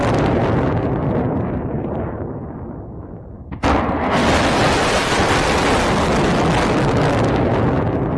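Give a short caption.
Two surface-to-air missile launches. Each starts with a sudden blast as the rocket motor ignites.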